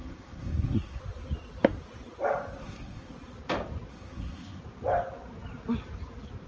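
Honeybees buzzing around an open hive, swelling and fading every second or so as bees pass near the microphone. Close fabric rustle from the bee suit and a couple of sharp clicks come through as well.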